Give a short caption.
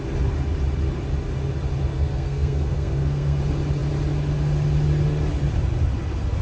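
Car driving along a road: a steady low rumble of tyres and engine.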